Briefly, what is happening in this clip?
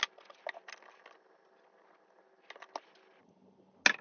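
Scattered metallic clicks, clinks and knocks of hand tools being handled, wrenches and a router bit being set into a table-mounted router, in a quiet room.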